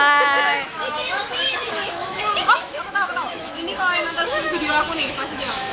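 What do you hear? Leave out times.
Young women talking in conversation at a table, the talk continuing with no pause.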